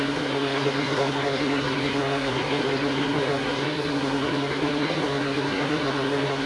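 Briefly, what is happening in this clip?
Steady low hum of an electric motor with an even hiss over it, unchanging throughout.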